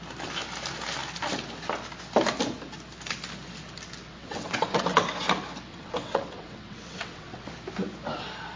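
A cardboard trading-card box being unwrapped and opened by hand, with scattered light clicks, rustles and crinkles of plastic wrap and cardboard.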